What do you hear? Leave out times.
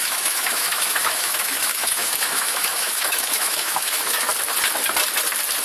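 Hail with heavy rain falling: a steady, dense patter of many small hailstone hits.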